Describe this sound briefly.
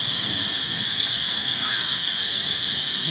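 Steady, high-pitched drone of an insect chorus holding one pitch, with a few faint short chirps over it.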